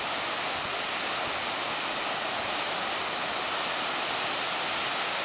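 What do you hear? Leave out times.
Ocean surf from a hurricane swell breaking along the beach, a steady rush of waves.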